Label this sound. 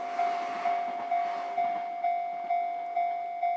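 crossing bell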